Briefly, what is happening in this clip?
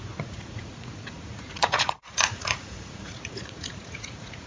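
Poodle crunching dry kibble, in short bursts of sharp crunches with quiet pauses between them.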